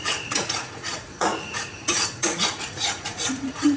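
A spatula scraping and clinking against a steel kadhai as a thick masala paste is stirred and fried, in irregular strokes about two a second.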